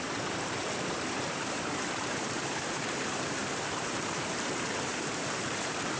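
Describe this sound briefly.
Mountain stream rushing over rocks, a steady loud noise of running water.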